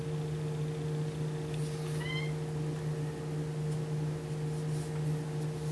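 A steady low mechanical hum, with one brief high-pitched animal call about one and a half seconds in.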